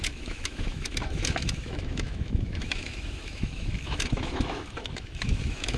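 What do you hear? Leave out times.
Mountain bike riding down a rough dirt singletrack: wind rumble on the microphone and tyres on dirt and rock, with frequent sharp clicks and rattles from the bike jolting over bumps.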